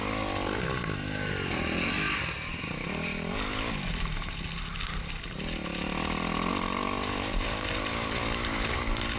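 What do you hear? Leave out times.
Yamaha YZ250F four-stroke single-cylinder dirt bike engine, heard from the rider's helmet, revving up and down over and over as the throttle is opened and closed off-road.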